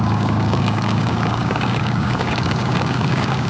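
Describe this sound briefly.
Honda Super Cub C125's small single-cylinder four-stroke engine running steadily under way.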